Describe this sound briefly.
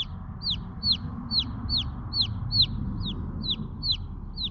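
Baby chicks peeping.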